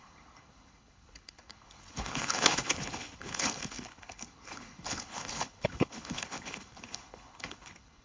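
Dry leaf litter and twigs rustling and crackling as fingers brush them aside from around a porcino mushroom. The sound comes in irregular bursts with small sharp snaps, starting about two seconds in and stopping near the end.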